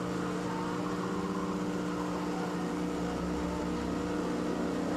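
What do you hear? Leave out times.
Breville Dual Boiler espresso machine's vibratory pump humming steadily while it pulls an espresso shot.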